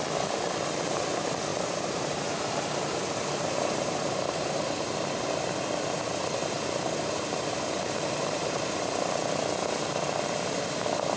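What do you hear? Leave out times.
Radial piston engines of a WWII bomber running steadily, an even drone.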